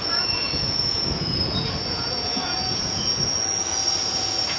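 Steel wheels of a slow-moving passenger train squealing: a steady high-pitched squeal that rises slightly, joined about halfway by a second, lower squeal, over the low rumble of the coaches.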